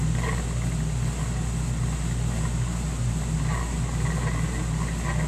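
CB radio receiver between transmissions: steady static hiss over a low hum, with faint fragments of distant signals coming through about three and a half seconds in.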